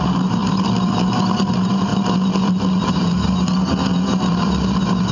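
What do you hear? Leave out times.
Polaris RZR 570 side-by-side's single-cylinder engine running while driving, its pitch rising and falling over and over as the throttle is worked.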